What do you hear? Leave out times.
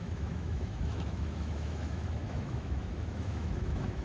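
Twin-outboard center-console boat running at speed, a low engine drone mixed with the rush of its wake and waves, under heavy wind buffeting on the microphone.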